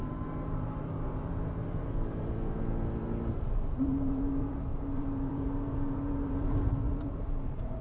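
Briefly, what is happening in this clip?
Porsche Cayman 987 flat-six engine pulling hard on track, heard from inside the cabin over tyre and road noise.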